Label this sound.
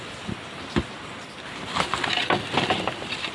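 insect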